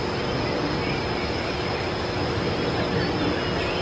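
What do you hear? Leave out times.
Outdoor ambience dominated by a steady, high-pitched insect drone, over a low steady hum, with a few faint short chirps scattered through it.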